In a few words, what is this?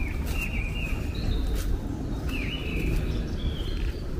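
bird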